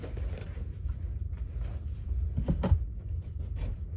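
Light rustling and a few soft clicks and knocks from handling packaged cosmetics and a bag, over a low steady rumble.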